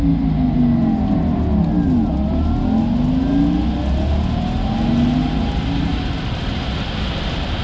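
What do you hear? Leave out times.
Porsche Taycan Turbo GT's electric drive under full-throttle acceleration on a wet road, heard inside the cabin: a whine whose pitches sweep up and down over a steady rumble of tyres and road.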